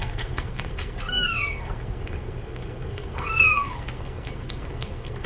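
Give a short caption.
Kitten mewing.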